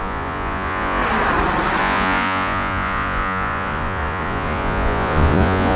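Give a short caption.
Road traffic passing on the bridge roadway.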